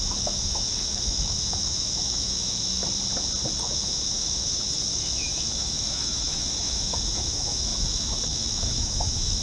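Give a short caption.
A steady, high-pitched chorus of cicadas droning without a break, with a low rumble underneath.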